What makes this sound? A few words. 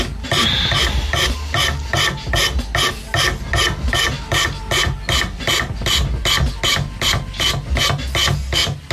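file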